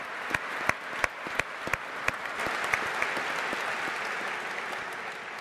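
A large audience applauding, with one nearby clapper standing out in an even beat of about three claps a second. The applause dies down near the end.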